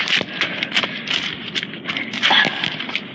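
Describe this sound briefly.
Footsteps crunching irregularly on a dry dirt path strewn with leaves and grit, with scattered crackles and rustles.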